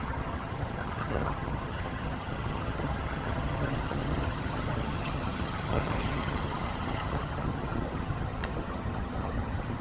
Port Hardy, BC, Canada - What Happens At The End Of The World
closer of Coast Guardian and airport for seaplane/ raining and desert day/
Recording with love